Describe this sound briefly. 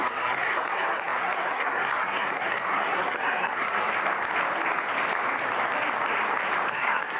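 Audience applauding steadily.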